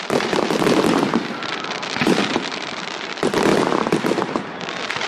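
Aerial fireworks bursting overhead, with dense crackling throughout. Fresh bursts come about half a second, two, and three seconds in.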